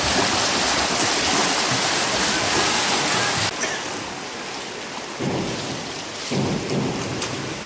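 Swimmers splashing through the water of an indoor swimming pool: a steady wash of splashing, quieter from about three and a half seconds in, with two brief louder swells near the end.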